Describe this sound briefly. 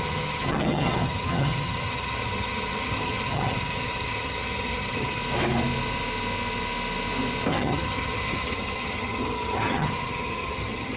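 DMC 103V CNC vertical milling machine running an automatic cycle, with its axes moving and the spindle turning. A steady high-pitched whine runs throughout, under lower motor tones that rise and fall as the axes travel.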